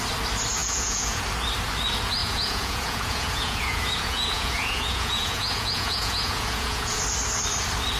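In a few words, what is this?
rain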